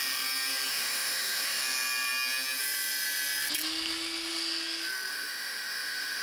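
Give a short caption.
Angle grinder running at full speed while cutting into a brick chimney, its pitch stepping as the load changes.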